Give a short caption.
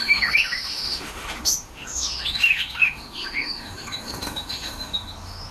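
Pet birds chirping and calling, with many short chirps in quick runs and a few held whistles. Occasional sharp taps come from around the cages and perches.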